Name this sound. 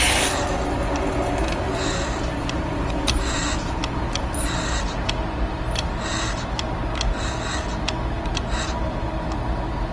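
water valve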